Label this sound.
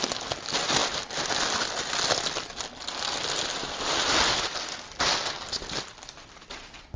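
plastic bag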